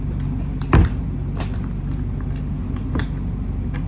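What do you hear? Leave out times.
A small bag being crinkled and worked open.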